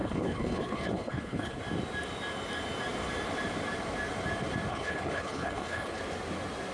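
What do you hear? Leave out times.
Passenger train running, heard from on board: a steady rumble of wheels and coach on the rails.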